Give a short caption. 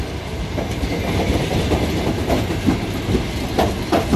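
Wheels of a departing passenger train's coaches clattering over rail joints under a steady rumble as the train pulls away.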